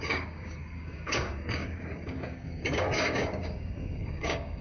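HUINA remote-control toy excavator's small electric gear motors whirring and clattering in short bursts as its arm and bucket move, over a steady low hum.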